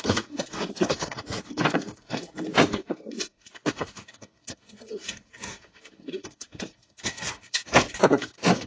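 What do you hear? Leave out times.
Domestic pigeons cooing, over repeated knocks and clatter of square metal tins being carried and stacked on wooden shelves as loft nest boxes.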